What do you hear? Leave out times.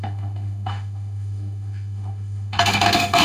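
A 3D-printed plastic hopping-rabbit slope walker clattering on a tilted slate tile: a few separate light taps.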